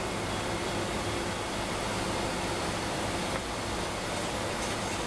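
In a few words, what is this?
background noise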